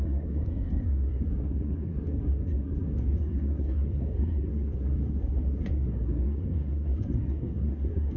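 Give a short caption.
Steady low rumble of an airliner's jet engines and rushing air heard inside the passenger cabin during the climb after takeoff.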